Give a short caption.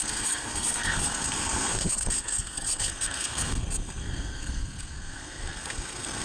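Bicycle rolling along a concrete sidewalk, its frame and front basket rattling, with many small knocks as the wheels jolt over cracks and slab joints, over a steady low rumble.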